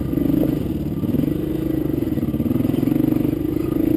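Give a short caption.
Honda dirt bike engine running hard as the bike is ridden along a rough dirt trail, its revs rising and falling constantly as the throttle is worked.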